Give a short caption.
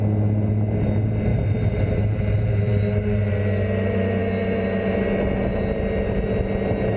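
DJI F450 quadcopter's brushless motors and propellers humming loudly as heard from the GoPro on its frame, a steady multi-toned drone whose pitch shifts several times as the throttle changes.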